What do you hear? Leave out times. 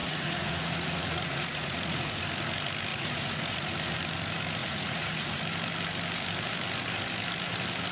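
1931 Gleaner combine's Ford Model A engine running steadily, driving the combine's machinery, with a steady mechanical hum.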